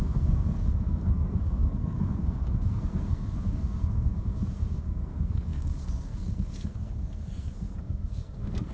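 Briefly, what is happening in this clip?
Steady low rumble of a car's engine and tyres heard from inside the cabin while driving on an asphalt road, with a few brief knocks or rattles.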